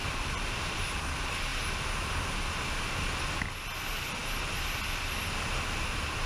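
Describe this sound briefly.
Loud, steady road and wind noise from a moving vehicle.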